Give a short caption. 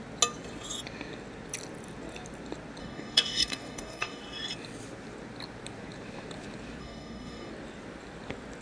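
Metal fork clinking and scraping against a plate several times.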